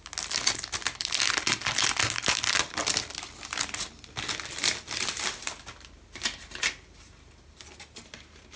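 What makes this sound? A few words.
sticker sheet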